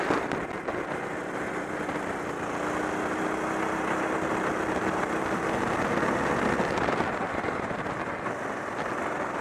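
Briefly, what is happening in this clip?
Go-kart engine running hard at racing speed, its pitch climbing several times as the kart accelerates, under heavy rushing wind and road noise on the onboard microphone.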